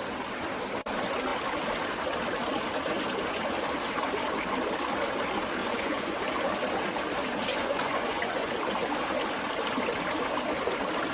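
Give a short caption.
Steady rush and trickle of a stream, with a constant high-pitched whine over it.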